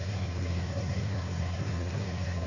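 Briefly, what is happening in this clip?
Loud, steady distorted drone from a live band's guitar and bass amplifiers, held between songs.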